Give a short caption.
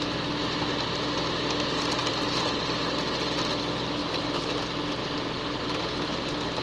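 Concrete mixer truck's engine running steadily at raised revs to turn the drum while it discharges wet concrete down the chute.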